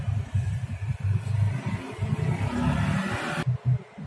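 Hand tool scraping the rubber inner liner of a tubeless car tyre at the patch site, a rough scratching that grows louder and cuts off abruptly near the end. An irregular low rumble runs underneath.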